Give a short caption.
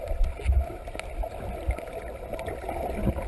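Muffled underwater sound of a submerged camera: a low, uneven rumble of water moving around it, with scattered faint clicks and knocks.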